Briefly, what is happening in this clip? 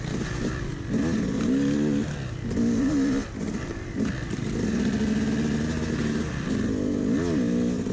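Two-stroke Yamaha YZ250X dirt bike engine being ridden hard.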